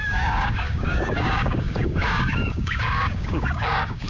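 A flock of domestic geese honking, many noisy calls repeating and overlapping.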